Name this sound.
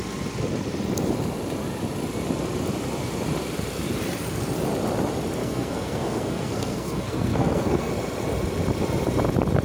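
motor scooter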